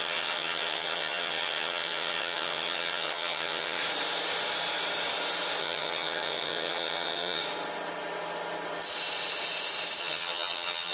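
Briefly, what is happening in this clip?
CNC lathe boring the inside of a spinning workpiece: steady cutting and machine noise with a high whine that slowly falls in pitch.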